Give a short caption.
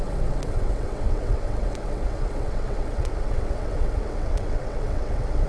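Steady low rumbling noise, its loudness wavering unevenly.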